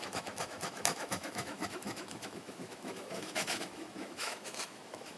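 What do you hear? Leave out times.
Crunchy chewing of a salami pizza slice close to the microphone.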